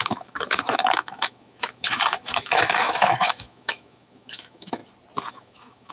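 Wax-paper wrapper of a 1990 Fleer baseball card pack crinkling and crackling as it is torn open and the cards are pulled out. The crackling stops about three seconds in, leaving a few faint clicks as the stack of cards is handled.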